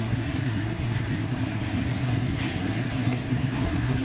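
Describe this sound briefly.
Restaurant exhaust fan running with a steady low drone, with a few faint light clicks.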